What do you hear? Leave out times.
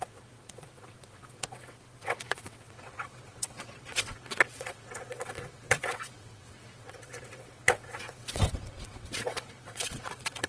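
Hands handling insulated wires, lever-type wire connectors and a screwdriver: irregular clicks, taps and rustling, with a faint steady low hum underneath.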